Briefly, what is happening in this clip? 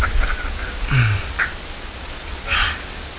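A table tennis rally.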